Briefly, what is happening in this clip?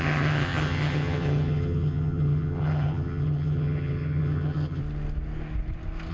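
Saab 99 EMS rally car's 2.0-litre four-cylinder engine revving hard on a snow stage, its pitch climbing in steps through the gears, with the tyres hissing through snow and gravel.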